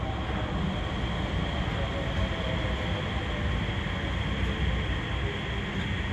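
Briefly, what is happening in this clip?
A Yurikamome rubber-tyred automated guideway train running past on the adjacent track.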